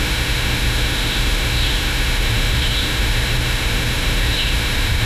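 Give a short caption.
Outdoor ambience at a rural railway station.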